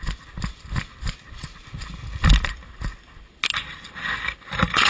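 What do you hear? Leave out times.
Footsteps of a person moving fast over dirt and grass, with gear jostling against the body-worn camera.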